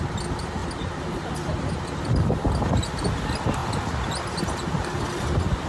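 Wind buffeting a phone microphone outdoors, with irregular low rumbling gusts over background city noise. It starts abruptly after a brief dropout.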